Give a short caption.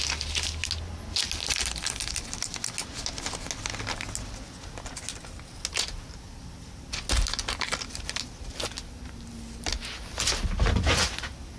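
Crinkling and rustling of a feather cat toy being waved and batted, a long irregular string of crackly clicks.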